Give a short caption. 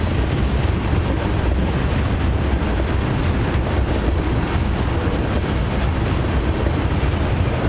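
Canadian Pacific loaded crude oil freight train rolling steadily through a road crossing: a continuous heavy low rumble of tank-car wheels on the rails.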